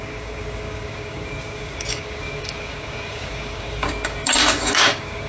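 Small steel parts and hand tools clinking against metal: two faint ticks, then a brief clatter a little over three and a half seconds in with two louder clanks about half a second apart.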